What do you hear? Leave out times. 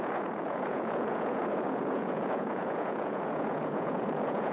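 Rumble of a nuclear test explosion: a continuous, even roar that holds steady.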